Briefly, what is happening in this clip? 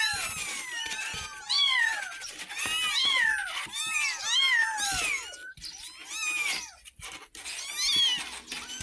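Very young kittens meowing over and over in short, high, rising-and-falling cries, calling their mother for milk.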